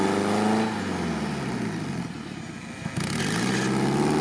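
A small 4x4's engine revving hard as the vehicle tries to drive out of a mud hole where it is stuck. The revs drop away about a second in and climb again near the end.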